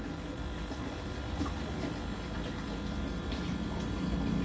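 Steady hum of submerged aquarium pumps, with faint water sloshing and plastic crinkling as a fish bag is moved in the tank, and a few light ticks.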